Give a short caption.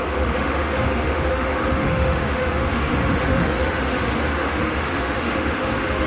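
EH500 electric freight locomotive standing with its cooling blowers running: a steady, loud whirring with one constant whining note.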